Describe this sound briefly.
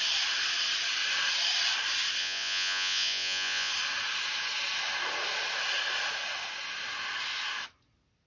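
Gravity-feed airbrush spraying black paint in a steady hiss of air.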